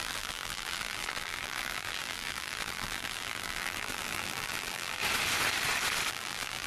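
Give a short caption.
Tyres of a BTWIN Riverside 120 hybrid bike rolling on a tarmac path: a steady, fairly quiet hiss with a few sharp clicks.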